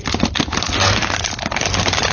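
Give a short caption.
Plastic Lego parts bags crinkling and being torn open, a dense run of crackles and clicks.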